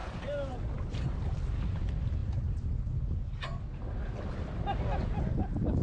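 Wind buffeting the microphone on a boat at sea, a steady low rumble with water washing along the hull. Faint voices come and go, and there is one sharp click about two-thirds of the way through.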